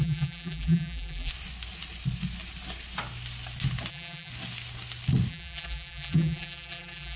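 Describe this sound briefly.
Butter sizzling and frying as a stick of it is rubbed over a hot ridged grill pan, with a steady hiss and repeated scraping and knocking of the butter against the ridges.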